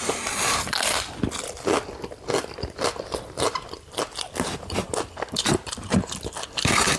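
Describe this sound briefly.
Close-miked crunching and chewing of a crisp fried tostada topped with ceviche, irregular crackles with a few louder bites spread through.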